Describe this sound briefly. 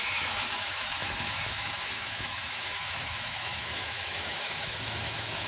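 Tomytec Railway Collection N-gauge model of a Nagoya subway Tsurumai Line 3000 series six-car train running on the layout track: a steady rolling hiss of small wheels on rail, with a faint high whine that comes and goes.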